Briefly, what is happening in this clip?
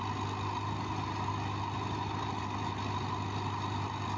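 Two diesel tractor engines, a Sonalika and a Swaraj 744 FE, running steadily and hard, coupled back to back and straining against each other in a tug-of-war pull.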